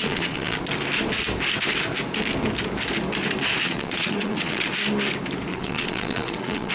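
ABS plastic pieces of a 3D-printed twisty puzzle clicking and rattling as its faces are turned by hand: an irregular run of light clacks. The pieces are loose, with a lot of play between them.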